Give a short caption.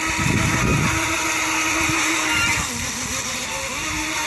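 Stock brushed 380 motor of an NQD RC jet boat, run on a 3S LiPo, whining steadily at speed.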